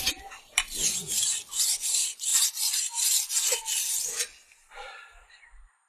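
Knife blade being sharpened on a whetstone: steel rasping back and forth on stone in quick regular strokes, about three a second, stopping about four and a half seconds in.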